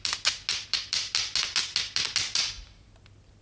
erkrath, neandertal, altes museum, steinzeitwerkstatt - steinzeitwerkstatt - markasit und feuerstein
klänge in der steinzeitwerkstatt des museums neandertal - hier: bearbeitung von markasit gestein mit feuerstein
soundmap nrw: social ambiences/ listen to the people - in & outdoor nearfield recordings, listen to the people